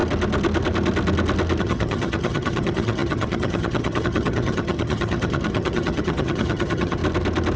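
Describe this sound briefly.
Creed teleprinter printing at 100 words per minute: a fast, unbroken mechanical clatter of rapid, even strikes.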